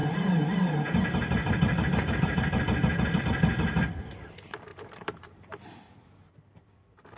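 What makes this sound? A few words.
car engine starter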